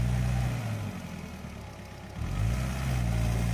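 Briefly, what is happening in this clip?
Engine of a tracked rice-hauling cart run hard under load as it struggles up a muddy slope.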